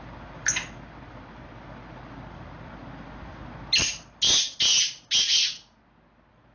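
Male black francolin calling from its cage: one short high note about half a second in, then a loud, harsh call of four notes in quick succession, over a steady background hiss.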